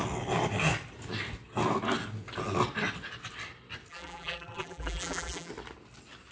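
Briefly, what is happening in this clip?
A Pomeranian and a Lhasa apso scuffling in a small-dog fight: irregular bursts of growling and snapping with panting in between.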